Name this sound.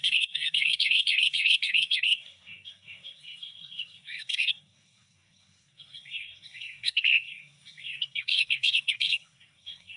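bulbul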